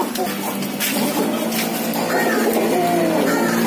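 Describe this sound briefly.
Birds calling in the background.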